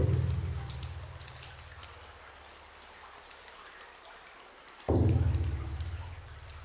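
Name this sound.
sound effect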